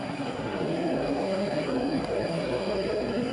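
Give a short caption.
London Underground 1995 Stock train approaching and slowing, its electric traction whine falling steadily in pitch as it brakes.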